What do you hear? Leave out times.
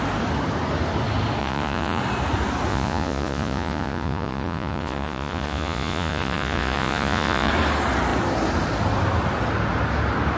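Road traffic on a city street.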